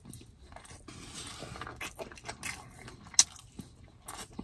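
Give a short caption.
Close-up chewing of a forkful of rice, with many short wet mouth clicks and lip smacks scattered through it.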